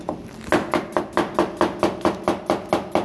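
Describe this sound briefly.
Chef's knife chopping peeled mature pumpkin on a plastic cutting board: a few separate cuts.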